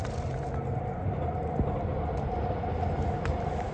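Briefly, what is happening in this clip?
A motor vehicle running: a steady low rumble with a constant hum over it, with a few faint ticks scattered through.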